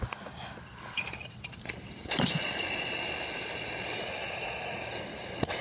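Plastic fidget spinner handled with a few light clicks, then a sharp click about two and a half seconds in as it is set spinning, followed by a steady faint whir from its bearing.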